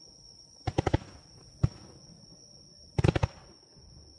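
Fireworks bursting: volleys of sharp bangs from aerial shells, a quick run of about four bangs a second in, a single bang a second later, and another rapid cluster about a second and a half after that.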